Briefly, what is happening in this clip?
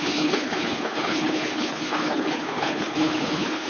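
A long freight train of loaded ballast hopper wagons and open box wagons rolling past close by. A continuous loud rumble and rattle of wheels on rail, with a steady tone running underneath.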